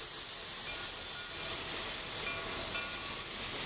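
Steam locomotives hissing steadily as they work past, with escaping steam making a loud, even hiss.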